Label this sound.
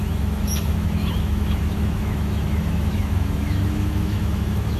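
outdoor ambience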